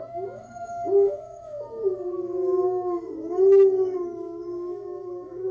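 A pack of wolves howling together: several long, overlapping howls at different pitches, sliding up and down.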